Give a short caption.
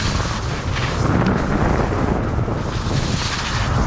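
Wind buffeting the microphone while skiing fast downhill.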